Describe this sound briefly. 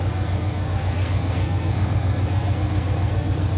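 A motor running: a steady low hum with a fast, even pulse.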